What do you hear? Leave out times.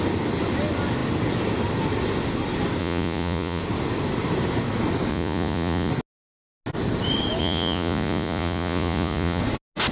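Light helicopter running on the ground with its main rotor turning slowly, a steady loud rush of engine and rotor noise, mixed with the chatter of onlookers.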